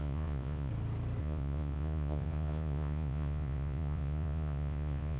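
ATV (four-wheeler) engine running steadily at a constant, even note.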